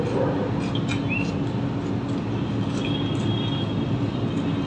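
Close-miked mouth sounds of a person chewing food, with soft wet clicks, over a steady background hum. A short, high rising chirp comes about a second in.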